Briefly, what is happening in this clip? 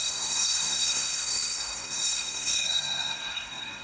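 Small altar bells ringing at the elevation of the host, marking the consecration.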